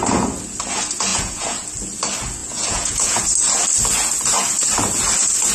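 Slotted spatula stirring raw popcorn kernels in melted butter in a non-stick kadhai: uneven scraping and rattling of kernels against the pan over a faint steady sizzle. The kernels are heating and none has popped yet.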